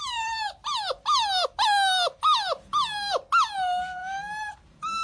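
A beagle puppy howls in a run of about eight short howls, each falling in pitch. One longer, drawn-out howl comes just before the last seconds.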